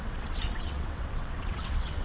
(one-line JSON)
{"title": "Little Paradise on Kastrychnitskaya, Minsk, Belarus - Midsummer paradise in the centre of Minsk", "date": "2016-08-06 15:04:00", "description": "If you are walking on Kastrychnickaya street and are tired of the noise of local cafes, people and urban surroundings, if you want to retire and stay in silence → just go to the iron door near the building #23a, there is a small garden with a fountain, lazy cats, ducks and other resting birds. Enjoy this peace and quiet!", "latitude": "53.89", "longitude": "27.57", "altitude": "200", "timezone": "Europe/Minsk"}